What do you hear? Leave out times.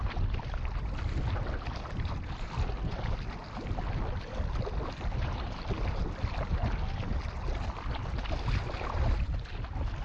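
Wind buffeting the microphone over the rush of water along a kayak's hull, with the splashes of paddle strokes.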